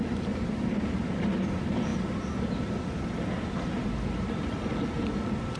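Steady low rumble of road traffic, with a few faint ticks over it.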